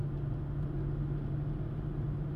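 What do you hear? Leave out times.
Steady engine drone and tyre road noise inside a Mercedes-Benz car cruising along a road.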